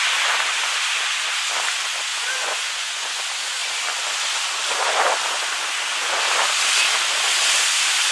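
Small waves breaking and washing up a sandy beach: a steady hiss of surf.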